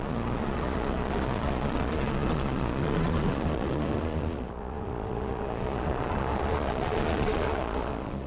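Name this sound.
truck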